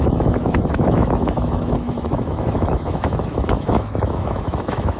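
Wind buffeting and rumbling on the microphone aboard a fishing boat at sea, with irregular thumps. A faint steady hum runs under it and stops about two seconds in.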